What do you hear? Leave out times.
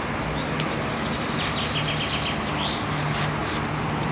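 Small birds chirping.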